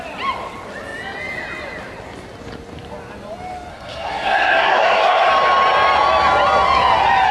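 Arena spectators whooping and hollering, a few voices at first, then swelling into loud, many-voiced cheering about four seconds in as the reining horse makes its sliding stop.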